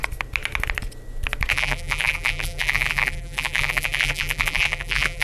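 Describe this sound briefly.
Steady fast typing on a Luminkey LK65 mechanical keyboard with lubed and filmed Gateron Sylva linear switches, PBT Cherry-profile keycaps and lubed Gateron stabilizers, a continuous run of key clacks.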